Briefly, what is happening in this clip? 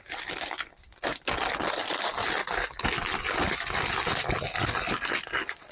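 Clear plastic packaging crinkling and rustling in irregular bursts as strips of bagged diamond-painting drills are handled and slid back into a plastic bag.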